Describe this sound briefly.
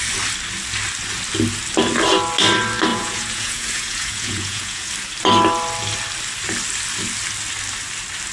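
Sliced onions sizzling in hot oil in a wok while being sautéed until brown, a steady frying hiss.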